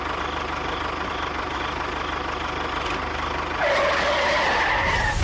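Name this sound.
engine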